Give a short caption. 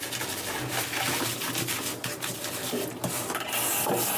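Hands rubbing and squeezing lather through a wet Westie's coat, a soft wet patter and squelch with scattered small knocks.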